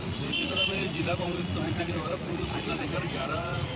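People talking at a roadside over steady road-traffic noise.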